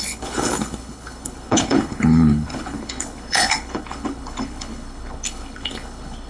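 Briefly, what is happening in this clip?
Close-miked eating sounds: scattered clinks and clicks of utensils and tableware on dishes, with chewing and a few short murmured mouth sounds.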